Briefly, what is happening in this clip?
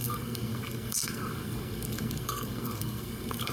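Close-up chewing and soft mouth sounds of a person eating, broken by four sharp clicks.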